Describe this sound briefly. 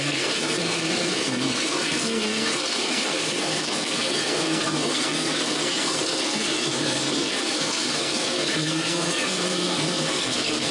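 A steady rushing hiss, with faint distant voices underneath it.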